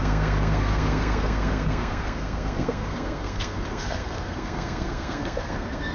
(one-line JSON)
{"title": "Rijeka, Pigeons Invasion - Rijeka, Pigeon Invasion", "date": "2010-08-01 17:35:00", "latitude": "45.33", "longitude": "14.44", "altitude": "7", "timezone": "localtime"}